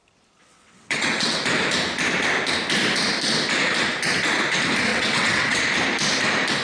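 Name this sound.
tap shoes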